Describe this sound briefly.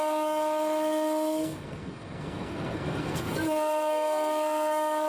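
Indian Railways electric locomotive horn sounding two long steady blasts, heard from the cab.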